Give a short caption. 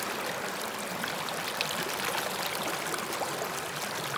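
A river flowing, a steady rush of water.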